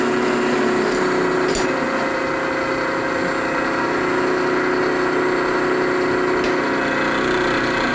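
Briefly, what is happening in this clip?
Milling machine spindle running with an end mill cutting an aluminium casting: a steady machine whine with several fixed tones and the hiss of the cut, with a few sharp ticks.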